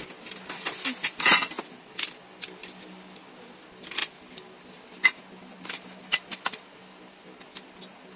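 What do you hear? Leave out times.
Office chair parts being handled and fitted together: an irregular run of sharp clicks and clinks of the chrome base, casters, gas-lift cylinder and plastic parts.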